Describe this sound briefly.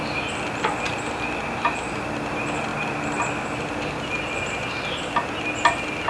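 Outdoor summer ambience: a steady high insect drone, over a low steady hum, with scattered short clicks or chirps.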